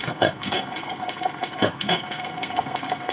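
Quarter-scale model IHC Famous hopper-cooled hit-and-miss engine running: a light, quick ticking of its moving parts, broken by two sharp firing pops about a second and a half apart as it fires and then coasts.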